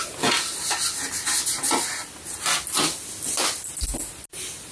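Light handling noises: a dozen or so uneven small clicks and taps of fingers pressing a paper sticker onto the plastic wall of a toy building, with soft rustles of the sticker paper.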